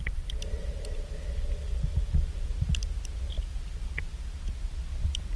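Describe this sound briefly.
Underwater ambience picked up by a diving camera.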